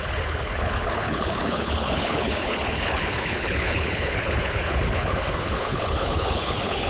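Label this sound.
tractor engine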